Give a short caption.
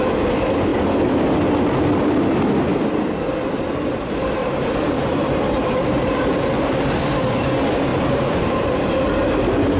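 Empty autorack cars of a CSX freight train rolling past close by: a loud, steady rumble of steel wheels on the rails, with a steady tone running through it.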